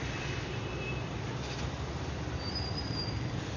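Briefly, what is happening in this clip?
Steady street and floodwater noise, changing abruptly at each cut.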